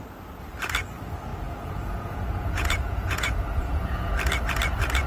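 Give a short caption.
An approaching passenger train, heard as a low rumble with a faint steady whine, both growing louder. Short, sharp ticks come in small clusters over the top.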